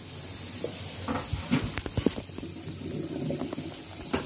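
Steady hiss of food cooking on the stove, with several sharp knocks and rustles from the phone being grabbed and moved, mostly in the middle and once more near the end.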